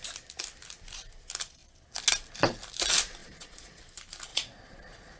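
Baseball card pack wrappers crinkling and tearing as packs are opened by hand: a run of faint, sharp crackles, loudest about halfway through.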